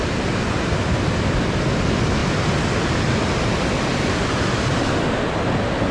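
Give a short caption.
Steady rush of ocean surf breaking on the beach, mixed with wind buffeting the microphone.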